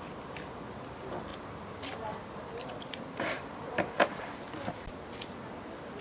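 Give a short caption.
Steady high chirring of insects, with a few sharp clicks of a knife as onions are peeled.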